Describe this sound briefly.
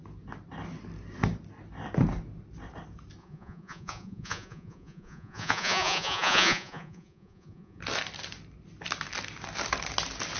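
Cardboard gimbal retail box being handled and its seal stickers peeled off: scratchy crinkling and tearing.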